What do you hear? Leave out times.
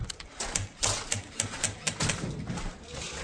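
Hurried footsteps on gravel with irregular clicks and knocks of carried airsoft gear as the wearer moves quickly.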